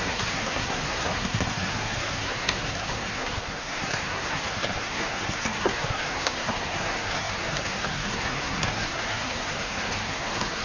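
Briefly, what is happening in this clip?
Steady rain on an attic skylight: a constant hiss with scattered ticks of single drops on the glass.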